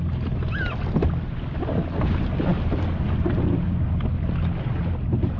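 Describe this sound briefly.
Jet ski engine running steadily at low speed, with water splashing and rushing along the hull and wind buffeting the microphone.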